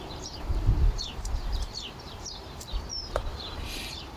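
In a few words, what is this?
bird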